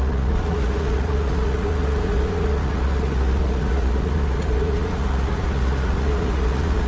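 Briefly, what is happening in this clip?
A boat engine running steadily at constant speed: a loud, even drone with a steady hum.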